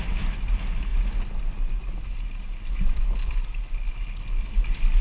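Dirt bike ridden down a bumpy dirt trail, heard from a helmet-mounted camera: uneven low wind rumble on the microphone over the bike's engine and rattle.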